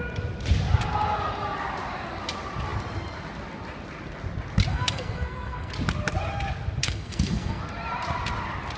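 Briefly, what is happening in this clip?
Kendo bout: bamboo shinai clacking and striking in several flurries, feet stamping on a wooden floor, and the fencers' shouted kiai.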